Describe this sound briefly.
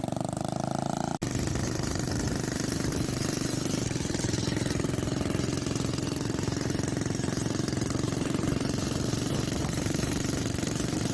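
Vintage motorcycle engine running steadily.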